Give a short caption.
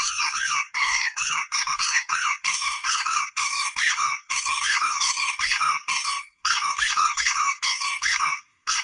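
Rubber duck squeaky toy squeezed over and over, loud squeaks in quick runs with short breaks between them.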